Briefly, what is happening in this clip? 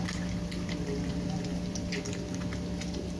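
Onions browning in oil in a frying pan, crackling with scattered small pops over a steady low hum.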